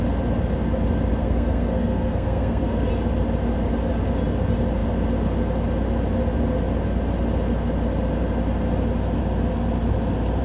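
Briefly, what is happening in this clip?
Steady mechanical hum with several constant tones over a low rumble, holding unchanged throughout; no rain or thunder stands out.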